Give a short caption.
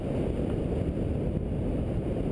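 Steady low rumble of wind buffeting the camera's microphone, from the airflow of a paraglider in flight.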